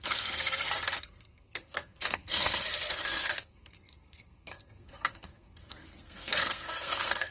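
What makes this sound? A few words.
impact wrench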